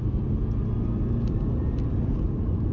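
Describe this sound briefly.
Car driving on the road: a steady, loud low rumble of engine and road noise.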